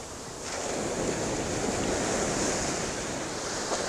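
Ocean surf washing up a beach, a steady rushing that swells about half a second in, with wind buffeting the microphone.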